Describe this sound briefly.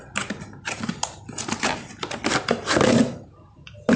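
Hands pulling a plastic-and-steel lunch box out of its cardboard box: irregular rustling, light taps and knocks of cardboard and plastic.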